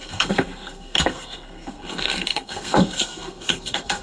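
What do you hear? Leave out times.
A run of sharp clicks and small plastic knocks.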